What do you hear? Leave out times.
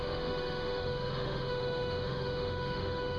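A boat's engine running steadily while cruising, a constant drone with a steady hum in it and no change in pace.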